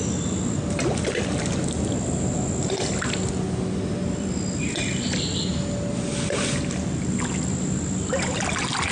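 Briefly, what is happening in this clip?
Riverbank ambience: water trickling and lapping at the bank, small birds calling, and scattered clicks and knocks from gear being handled.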